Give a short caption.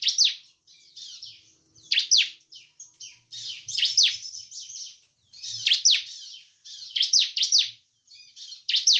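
Bar-winged prinia (ciblek) singing.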